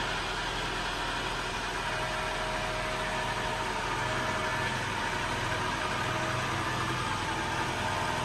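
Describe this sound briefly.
1992 Citroën XM's 121 hp engine idling steadily.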